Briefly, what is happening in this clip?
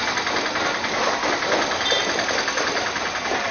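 A small engine running steadily close by amid busy street noise.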